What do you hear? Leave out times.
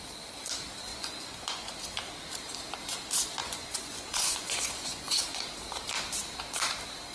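A sheet of A4 paper being folded and creased by hand: an irregular string of faint, short crinkles and rustles as the paper is handled and pressed flat.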